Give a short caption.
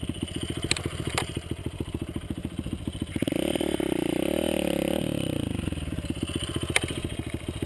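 Mini motocross bike's engine revving up and dropping back over and over as it is ridden around a dirt track.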